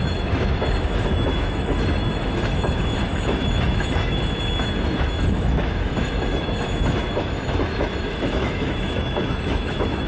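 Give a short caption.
Passenger coaches rolling past on the track, their wheels clicking and clattering over the rails, with a steady high-pitched tone held over the rumble.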